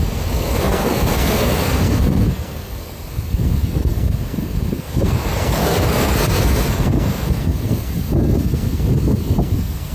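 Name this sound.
ocean waves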